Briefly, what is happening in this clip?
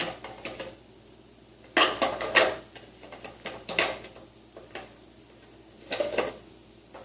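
Small plastic blocks clattering and knocking against a plastic shape-sorter bucket and its lid as they are handled and pushed into the holes: irregular clicks and taps in little clusters.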